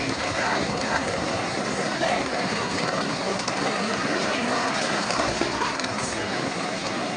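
Street noise: a steady hum of traffic with indistinct voices of people nearby mixed in.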